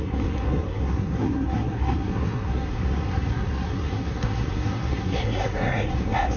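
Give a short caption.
Steady rumble and rattle of a moving freight train, heard from on board an open intermodal well car, with wind noise over it.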